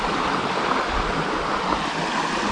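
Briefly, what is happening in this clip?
Shallow creek water running steadily over rocks and fallen branches in a riffle, with a few low gusts of wind buffeting the microphone.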